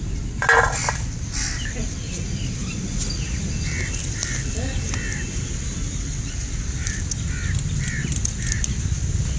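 A single sharp clatter under a second in, from fresh-picked green beans set down on a steel plate. Later, short bird calls repeat in two runs of about four.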